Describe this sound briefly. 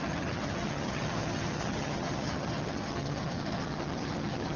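Steady hiss of heavy rain pouring down on a street.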